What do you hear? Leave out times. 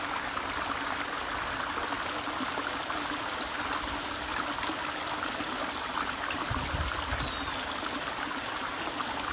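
Shallow stream running over a flat rock bed, a steady rush and trickle of water, with a few faint high chirps now and then.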